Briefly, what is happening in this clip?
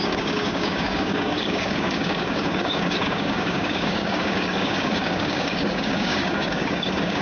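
Tesmec TRS975 chain trencher running steadily, its engine and digging chain cutting a trench through limestone and cobble stone.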